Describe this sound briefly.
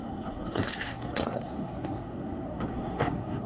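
Handling noises from an RC buggy's gearbox: scattered small clicks and light rattles of plastic and metal parts, with rustling, as the brushed electric motor is unscrewed and pulled out of its mount.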